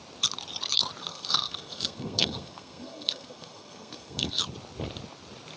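A person biting and chewing krupuk, crisp Indonesian crackers, making dry crackling crunches. The crunches come in irregular clusters with short pauses between bites.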